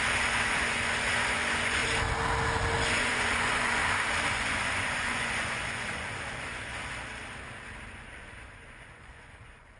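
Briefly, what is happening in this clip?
ATV riding at road speed with heavy wind rushing over its front-mounted camera and the engine droning underneath.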